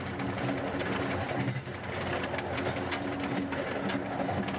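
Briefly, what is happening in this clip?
Amtrak Capitol Limited passenger train running at speed, a steady hum of several tones over a mechanical rattle.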